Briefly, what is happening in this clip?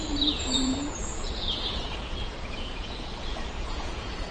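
Birds chirping and calling in scattered clusters of short high notes over a steady background hiss.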